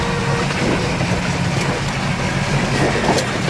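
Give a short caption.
Charter boat's engine running steadily at trolling speed, with wind and wave noise over it and a few short knocks and clatters on deck.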